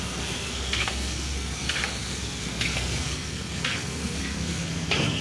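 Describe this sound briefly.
Noodles stir-fried in a steel wok over a gas flame: steady sizzling.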